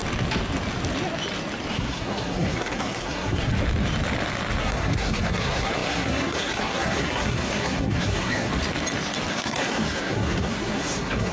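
Wind buffeting the camcorder microphone in uneven gusts, with a general outdoor hubbub and faint voices under it.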